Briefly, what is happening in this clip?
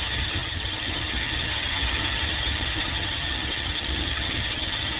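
Wind rushing over a wing-mounted microphone above the steady drone of a light single-engine propeller plane's engine, as it descends on final approach to land.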